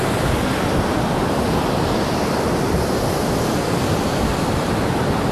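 Ocean surf breaking and washing below a fishing pier, a steady rush of water, with wind on the microphone.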